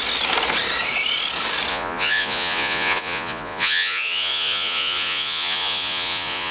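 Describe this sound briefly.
HPI E10 electric RC car's motor and gears whining.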